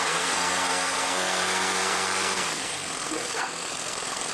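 Toyan four-stroke model engine running steadily on a modified Nerf flywheel blaster, driving the dart flywheels through a belt. About two-thirds of the way in its even note breaks up and falls quieter, and a short knock follows. The engine turns the flywheels at low rpm, too slow to throw the darts far.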